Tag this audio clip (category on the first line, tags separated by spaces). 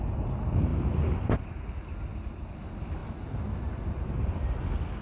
Soundscapes > Urban
bus driving engine